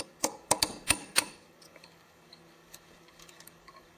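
Hammer striking a steel punch held inside a cast-iron lathe headstock: six sharp, ringing metal-on-metal blows in quick succession over about a second, then a few light clinks.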